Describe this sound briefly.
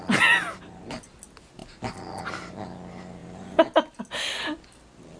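Dog growling during rough play-fighting with a cat, with several short, sharp calls breaking in over the low rumble.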